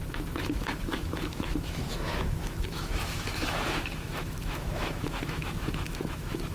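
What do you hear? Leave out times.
Cake-making sounds.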